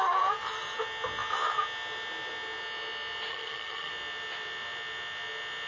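A wavering pitched tone fades out within the first half-second. A few faint ticks follow, and then a steady hum with a high, even whine runs on.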